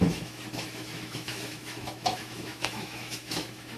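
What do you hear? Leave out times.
Cats crunching dry kibble from plates: many short crunches and clicks over a steady low hum.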